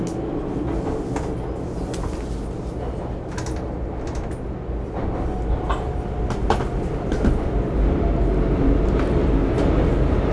keisei-ueno, Taito, Tokyo, 上野駅 - skyliner, 3'21''
skyliner, express train, last part of the ride to ueno station